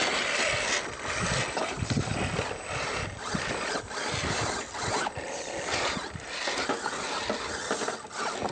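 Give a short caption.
Scale RC rock crawler trucks driving over rough rocks: the whir of their electric motors and geared drivetrains, with tyres and chassis clicking and scraping on stone.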